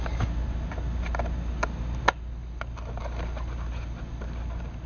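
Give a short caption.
Screwdriver working out the screws of a chainsaw's plastic air-cleaner cover: scattered small clicks and scrapes of the tip in the screw heads.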